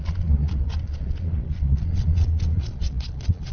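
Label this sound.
fish scaling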